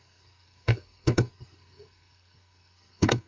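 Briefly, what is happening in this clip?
About eight sharp knocks close to the microphone, mostly in quick pairs, coming in three or four clusters over a faint steady low hum.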